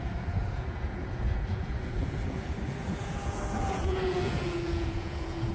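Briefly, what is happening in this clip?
Electric motor and propeller of an E-flite Carbon-Z Yak 54 RC plane flying overhead.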